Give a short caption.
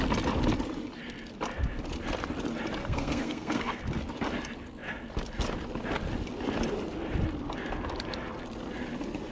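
Mountain bike ridden downhill on a dirt forest trail: tyres rolling over dirt, roots and dry leaves, with the frame, chain and parts rattling and knocking continuously over the bumps.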